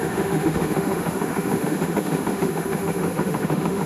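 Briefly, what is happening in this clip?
5-inch gauge live-steam model of an LNER B1 locomotive running, a fast even chuffing from its exhaust mixed with the rumble of wheels on the rails, heard close up from the driving position behind the cab.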